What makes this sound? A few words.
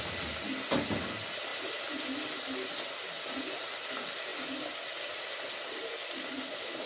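frying food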